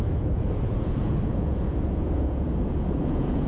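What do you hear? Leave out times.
Steady rumble and rattle of a freight train rolling along, heard from inside a freight car, with wind on the microphone.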